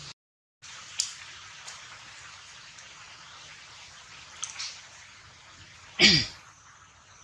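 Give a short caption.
Steady outdoor background hiss with faint scattered ticks and soft knocks.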